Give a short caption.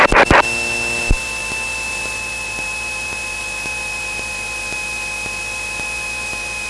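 Steady cockpit hiss of a Cessna 172N in flight, with a high steady whine that wavers slightly in pitch.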